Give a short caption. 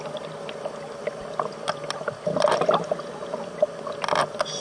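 Scuba diver breathing through a regulator, heard underwater.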